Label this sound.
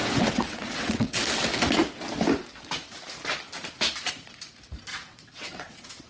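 candy wrapper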